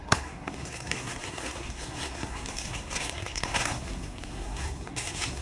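Scissors snipping through a white mailer bag in short crisp cuts, then around the middle the packaging crinkling and rustling as it is pulled open.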